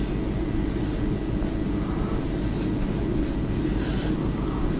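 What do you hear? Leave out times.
Marker pen scratching and squeaking on a whiteboard in many short, irregular strokes as a circuit diagram is drawn, over a steady low hum.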